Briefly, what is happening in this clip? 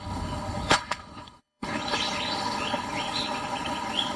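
Open-field ambience cut in and out with short silent gaps.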